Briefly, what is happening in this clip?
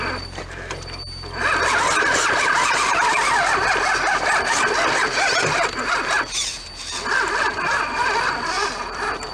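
Radio-controlled scale crawler truck's electric motor and geared drivetrain whining in bursts of throttle as it climbs a rock ledge.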